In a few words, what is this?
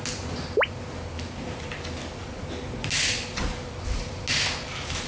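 cat scratching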